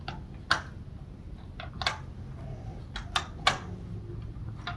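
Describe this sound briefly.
Scattered sharp clicks and light knocks at uneven intervals.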